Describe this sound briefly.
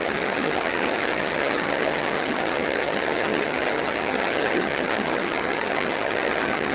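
Shallow rocky stream running over stones: a steady, even rush of water with no breaks.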